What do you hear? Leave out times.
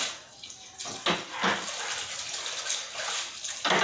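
A dog and a kitten play-fighting on a tiled floor: about a dozen short scuffling knocks and scrapes in irregular clusters.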